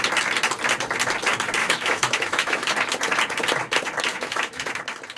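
Audience applauding with dense hand clapping that dies away near the end.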